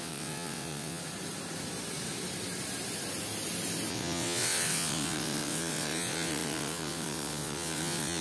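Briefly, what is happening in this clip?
Wet-road traffic: motorcycles and cars passing, engines humming and tyres hissing through water, over a steady wash of rain.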